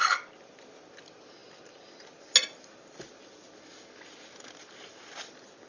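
Metal fork clinking and scraping against a dinner plate while cutting food: a loud cluster of clinks just after the start, another sharp clink about two and a half seconds later, and a few faint taps after that.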